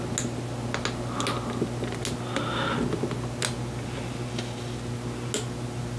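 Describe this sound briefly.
A hook pick working the pin tumblers of a brass American round-body padlock under light tension: faint, sharp metallic clicks at an uneven pace as the pick lifts and taps the pins, with soft scraping of the pick in the keyway between them.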